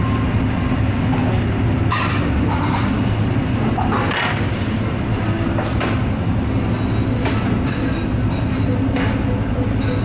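Cafeteria room tone: a steady low hum from refrigerated display cases and kitchen machinery, with occasional sharp clinks and knocks, the loudest about four seconds in.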